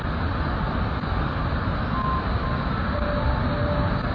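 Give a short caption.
Dense, steady rushing of silt-laden water blasting from a dam's spillway outlets into a cloud of spray, heaviest in the low rumble.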